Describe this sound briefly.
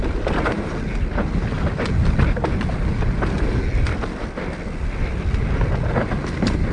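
Full-suspension mountain bike (2021 Giant Trance X 29) descending a dirt trail: wind rushing over the microphone, rumbling tyre noise and frequent clicks and rattles from the chain and frame over rough ground.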